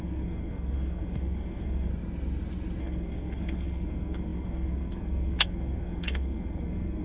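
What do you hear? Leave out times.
Car engine idling steadily, a low hum heard from inside the cabin.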